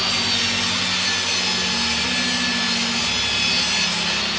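Table saw running steadily while cutting wooden pieces to size.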